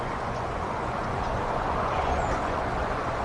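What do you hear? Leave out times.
Steady rushing wind, with low buffeting of the wind on the microphone.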